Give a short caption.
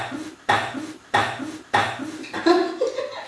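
A woman coughing in a fit: about five sharp coughs in quick, even succession.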